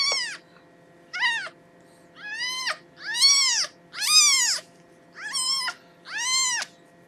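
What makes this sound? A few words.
kitten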